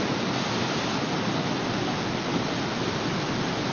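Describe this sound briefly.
Whitewater of Linville Falls rushing through a narrow rock chute: a steady, even roar of falling water that holds unchanged throughout.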